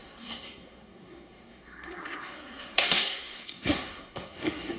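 A small fork clinking and scraping against a steamer pot and plate as steamed potato dumplings are lifted out and served. A few soft clicks come first, then a run of sharp, louder clinks and clatters from about two and a half seconds in.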